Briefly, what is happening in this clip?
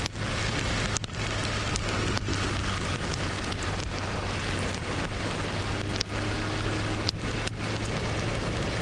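BMW S1000RR inline-four engine running steadily at cruising speed in heavy rain, under wind rush and wet road noise, with scattered raindrops ticking on the camera.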